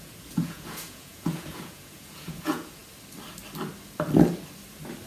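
Kitchen knife slicing squid on a wooden cutting board, the blade knocking the board with a soft thud about once a second, the loudest near the end.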